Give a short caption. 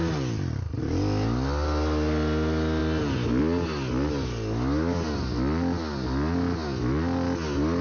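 Off-road motorcycle engine revved hard over and over.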